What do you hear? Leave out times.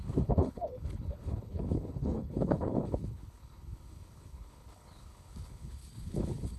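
An RC model airplane's motor running in flight, with a thin whine throughout.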